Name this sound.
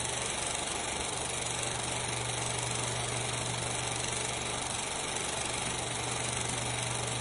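film transfer noise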